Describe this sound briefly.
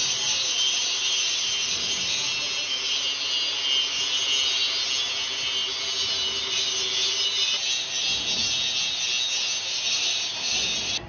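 Angle grinder grinding down the welded seams inside an iron sheet pan (karahi).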